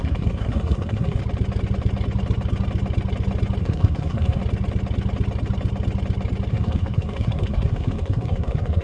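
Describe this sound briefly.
Yamaha 71N (D200KH) 74 hp inboard boat engine running steadily just after starting, with a low, even note. The seller says it is running with a good sound.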